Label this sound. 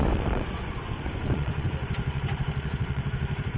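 motorcycle engine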